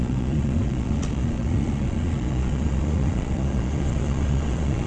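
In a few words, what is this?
truck engine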